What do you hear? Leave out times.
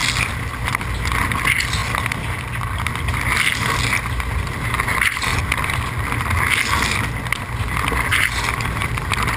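Dishwasher in its wash cycle: water jets spraying and splashing over the racks and dishes, a steady hiss with uneven surges, and a low hum underneath.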